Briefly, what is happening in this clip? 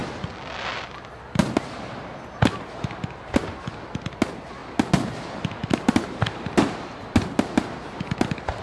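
A fireworks display going off: many sharp bangs at irregular intervals, some coming in quick clusters, from shells bursting.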